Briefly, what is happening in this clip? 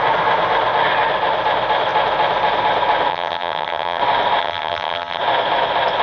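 HO scale model freight train running past on the layout.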